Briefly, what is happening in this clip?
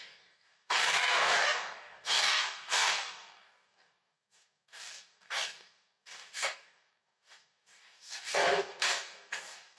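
Putty knife scraping wall putty across a painted plaster wall in a series of strokes.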